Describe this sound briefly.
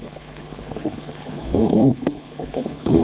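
Steady electrical mains hum from the public-address system's microphone and amplifier.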